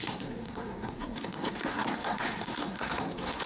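Foil trading-card pack wrappers and a cardboard card box being handled, giving an irregular scatter of sharp crinkles and clicks.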